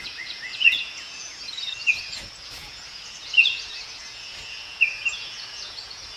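Birdsong: several birds chirping in short, quick sweeping notes, with louder calls about a second, three and a half seconds and five seconds in, over a steady high hiss.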